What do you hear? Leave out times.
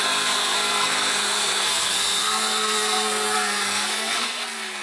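Corded DeWalt angle grinder with a thin cut-off wheel cutting into the metal case of a large pulse capacitor: a steady whine over a harsh grinding hiss.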